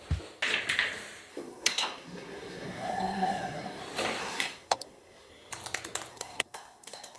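Desk and office sounds: scattered knocks and clicks, then an office chair creaking as someone sits, with a squeak that rises and falls. Near the end comes a quick run of keyboard taps as a login password is typed.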